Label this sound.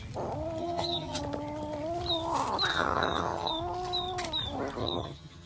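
animal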